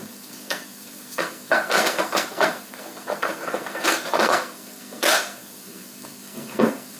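Plastic clicks and rattles from hands working on an RC truck model's tilting cab, then a sharp snap about five seconds in as the cab is pressed shut. One more knock comes near the end.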